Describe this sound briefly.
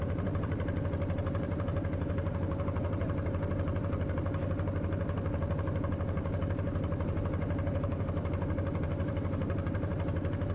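Small wooden fishing boat's hand-cranked inboard engine running steadily under way.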